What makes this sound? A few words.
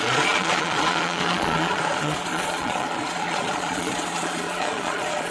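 blender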